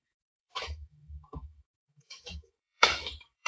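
Cardboard hobby boxes being handled on a table: a series of about six short knocks and scuffs with quiet gaps between them, the loudest about three-quarters of the way in.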